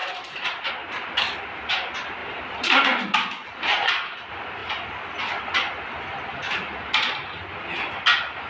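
Sharp, irregular wooden clicks and clacks of carrom strikers hitting pieces, about one or two a second, with a busier burst a few seconds in.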